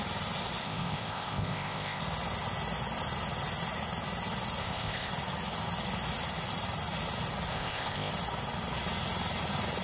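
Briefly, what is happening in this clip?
Rescue helicopter running on the ground with its turbine engines and main rotor turning, a steady loud rotor and engine noise ahead of takeoff.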